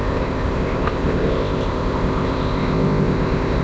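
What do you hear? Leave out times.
BMW G310GS's single-cylinder engine running at a steady cruise, holding an even note, over a steady haze of tyre and wind noise on a gravel road.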